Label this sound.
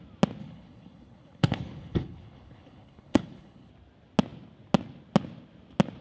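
fireworks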